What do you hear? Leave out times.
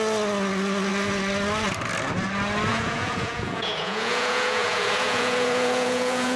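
Rally cars' turbocharged four-cylinder engines at full throttle on snow stages, in several separate passes. Engine pitch climbs and steps down as the drivers change gear, over a hiss of tyres and thrown snow.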